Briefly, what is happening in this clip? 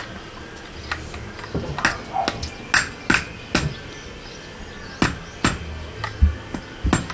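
A rubber mallet tapping a flat screwdriver set on a star nut inside an MTB fork's steerer tube.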